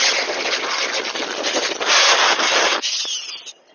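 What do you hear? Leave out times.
Angle grinder with a flap disc grinding rust off a steel cleaver blade, a steady abrasive rasp.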